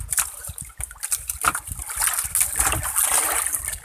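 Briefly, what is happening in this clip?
Sea water sloshing and splashing against the side of a small outrigger boat, with a low rumble of wind on the microphone.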